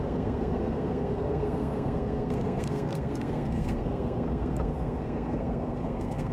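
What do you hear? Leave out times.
Porsche 356C 1600 SC's air-cooled flat-four engine running as the car is driven, with road and wind noise.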